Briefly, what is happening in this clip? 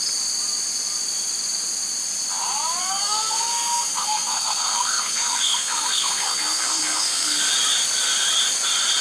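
Green pigeons (punai daun) calling.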